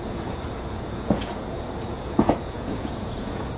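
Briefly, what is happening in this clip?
Insects singing in a steady high-pitched chorus.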